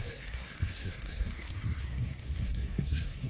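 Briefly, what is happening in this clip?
Spinning reel being cranked to bring in a hooked fish, its gears whirring with small clicks.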